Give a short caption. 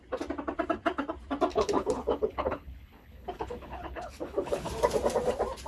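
Icelandic chickens clucking and calling.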